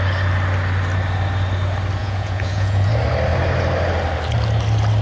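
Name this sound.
airboat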